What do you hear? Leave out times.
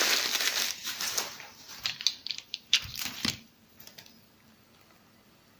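Gift wrapping crinkling and rustling as a present is unwrapped by hand, with sharp crackles and some tearing.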